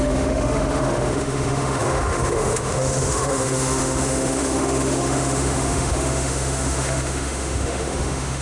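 Light aircraft engine droning steadily, growing slowly fainter.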